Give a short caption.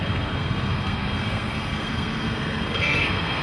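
Steady road-traffic rumble from passing cars and minibuses, with two short horn beeps.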